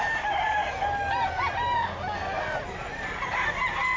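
Several roosters crowing, their long, slightly falling calls overlapping one another among many penned chickens.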